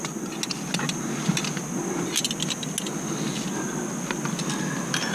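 Aluminium climbing carabiners and a cam clinking and snapping shut as the rope is clipped into protection. It comes as a string of sharp metallic clicks and jingles, the loudest about two and two and a half seconds in.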